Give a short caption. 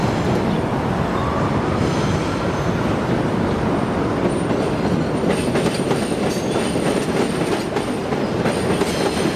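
Elevated subway train running on the steel el structure overhead: a steady loud rumble with wheels squealing.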